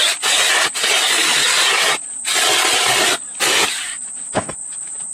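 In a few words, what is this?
chainsaw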